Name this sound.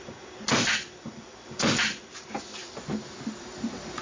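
brad nailer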